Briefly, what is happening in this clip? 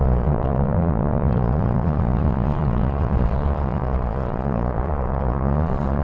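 Steady low outdoor rumble with a hiss above it, rising and falling slightly.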